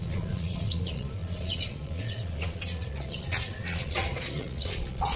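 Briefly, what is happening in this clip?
Birds chirping in short, quick calls, scattered throughout over a low steady background rumble.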